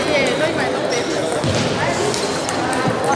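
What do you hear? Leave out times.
Table tennis balls clicking off bats and tables in overlapping rallies at many tables at once in a large sports hall, with players' voices in the background.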